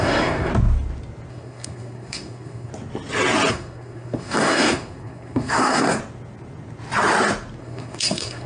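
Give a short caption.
Plastic shrink-wrap being torn and crinkled off sealed Topps Pristine baseball card boxes, with cardboard box flaps being opened: a long series of short rips and rustles with gaps between them.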